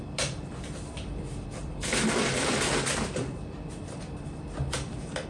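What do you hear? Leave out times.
Kitchen handling noises of cartons and a glass carafe on a wooden table.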